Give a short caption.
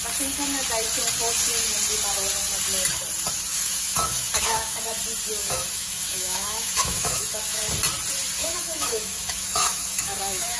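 Tomatoes, onions and garlic sizzling in hot oil in a stainless steel wok while a metal spatula stirs and scrapes them, with several sharp knocks of the spatula against the pan.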